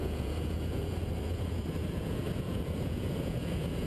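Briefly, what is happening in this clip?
Heavy wind rush on a low-mounted action camera on a sport motorcycle moving at road speed, with a motorcycle engine running underneath.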